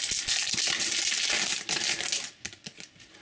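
Foil wrapper of a trading card pack being crinkled and torn open by hand: a dense run of rapid crackles for about three seconds, then only a few faint rustles.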